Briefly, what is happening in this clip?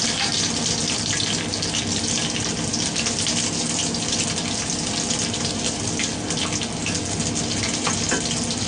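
Masala-coated kilangan fish frying in hot oil in a kadai.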